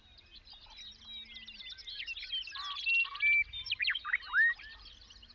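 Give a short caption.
Several songbirds singing at once in a dense chorus: rapid chirps, trills and downward-sweeping whistles overlapping throughout, swelling louder in a few stretches.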